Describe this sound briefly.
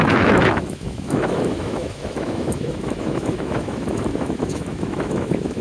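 Footsteps on a concrete pier.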